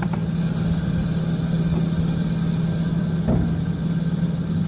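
A steady low hum, with one short knock about three and a half seconds in.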